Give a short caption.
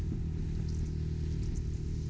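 Small outboard motor running steadily at cruising speed, pushing a heavily laden small RIB through choppy water.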